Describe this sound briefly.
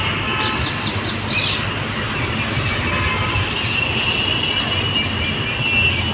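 Insects chirring steadily at a high pitch in the outdoor background.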